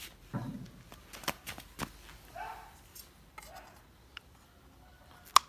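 A kitchen knife knocking into the hard shell of a roasted coconut in a series of sharp knocks, then the shell cracking as it is split and pried open, with one loud sharp crack near the end.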